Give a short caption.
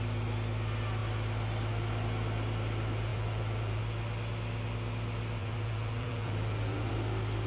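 Wheel loader's diesel engine running steadily at high revs, working its hydraulics to raise the bucket under the weight of a wrecked truck chassis, with a few sharp knocks along the way.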